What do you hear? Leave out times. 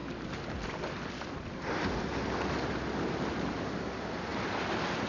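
Ocean surf washing up the beach.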